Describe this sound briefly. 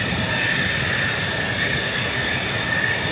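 F-16 fighter's jet engine running at taxi power.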